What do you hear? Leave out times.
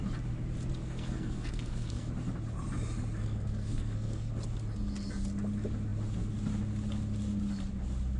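Nissan Frontier Pro-4X's V6 engine running at low revs as the pickup crawls over a rough, rocky trail. The engine note shifts a few times, over frequent small knocks and rattles from the truck. Heard inside the cab.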